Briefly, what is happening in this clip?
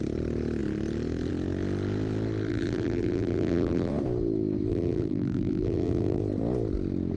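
Kawasaki KLX110 pit bike's small single-cylinder four-stroke engine, heard from the rider's own bike, revving up and down again and again as the throttle is worked over dirt jumps.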